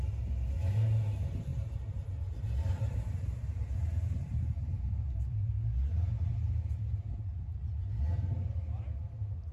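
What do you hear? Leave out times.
Carbureted Ford V8 running at a deep, rumbling idle, swelling several times with light blips of the throttle.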